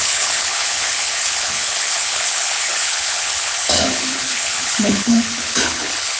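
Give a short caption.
Chopped radish greens and radish pieces sizzling in a hot metal kadhai while a spatula stirs them: a steady hiss.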